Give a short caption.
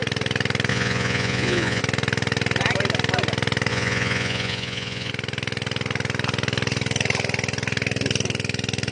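An engine running steadily at a constant speed, an even drone that does not rise or fall.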